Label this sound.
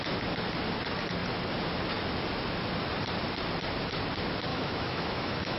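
remote control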